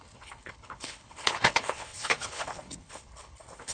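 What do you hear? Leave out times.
Paper being handled: sheets rustling and crinkling as a page is moved and turned.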